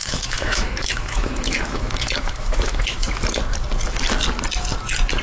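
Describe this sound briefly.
Close-up crunching and cracking of shell-on cooked crustaceans as they are bitten, pulled apart and chewed, with wet mouth and finger sounds; irregular sharp cracks come thick and fast throughout.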